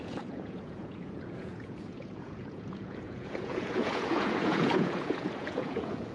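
Seawater sloshing and washing among jetty rocks, with a small surge swelling about three and a half seconds in and easing off a couple of seconds later. A single sharp click near the start.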